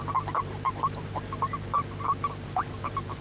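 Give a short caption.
Common toads in a spawning-pond breeding chorus: quick runs of short, soft croaks from several males, coming in bursts that overlap. A steady low electrical hum runs underneath.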